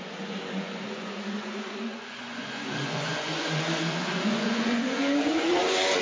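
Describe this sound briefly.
Lamborghini Aventador SV's V12 engine pulling away.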